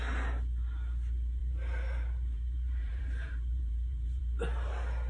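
A woman breathing hard from exercise, with about four forceful exhalations a second or two apart, over a steady low hum.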